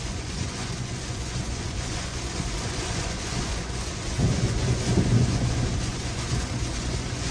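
Heavy rain pouring down on a car, with a low rumble of thunder that swells about halfway through and then eases.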